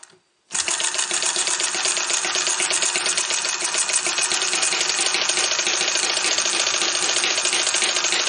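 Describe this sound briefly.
Small white-gas-fuelled M17-B single-cylinder model engine, started by flicking its flywheel by hand.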